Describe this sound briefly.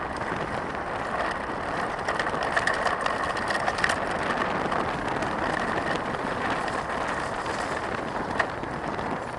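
Trek 4900 mountain bike rolling fast over a gravel forest road: a steady rough crunch of tyres on gravel with the bike's rattle, and scattered sharp clicks and knocks over bumps.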